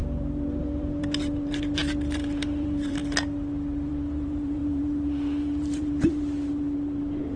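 A steady low drone tone, with small sharp clicks and ticks of screw caps on a plastic bottle and a metal flask being handled and turned: a quick run of clicks about one to three seconds in, and one more click near the end.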